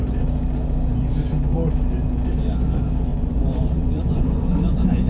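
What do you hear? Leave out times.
Interior running noise of a JR 183 series electric train under way.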